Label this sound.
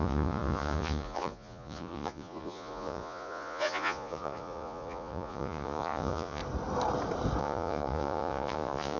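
skateboard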